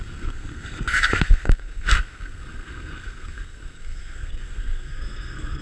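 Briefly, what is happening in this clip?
A 1000 W 48 V electric bicycle motor whining steadily under throttle at speed, over a constant low rumble of wind on the camera's microphone.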